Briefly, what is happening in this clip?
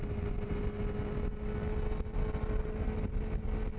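Sportbike's inline-four engine running at a steady speed at highway cruise, its even hum under heavy wind rush on the microphone.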